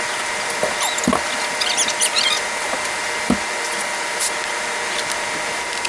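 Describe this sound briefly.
Hands rubbing and lathering shampoo into a wet dog's coat, making short, irregular squishy, squeaky sounds.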